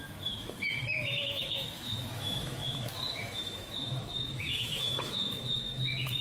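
Ducklings peeping: a run of short, high peeps, one after another. A couple of faint clicks come in the second half.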